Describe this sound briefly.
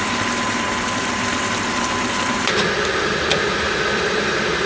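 Beef bulgogi with enoki mushrooms and green onion simmering in a frying pan, a steady bubbling hiss.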